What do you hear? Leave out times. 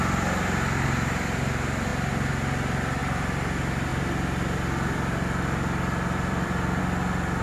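A large engine idling steadily.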